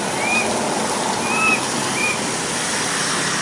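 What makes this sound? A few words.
animal calls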